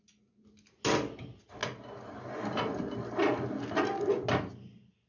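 Handling noise at a steel bench vise as the knife is worked in it: a sudden knock about a second in, then scraping with several sharp clicks for about four seconds.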